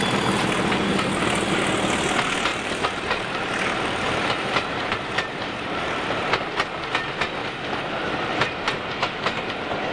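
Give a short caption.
English Electric Class 37 diesel locomotive 37216 with its V12 engine running as it approaches and passes.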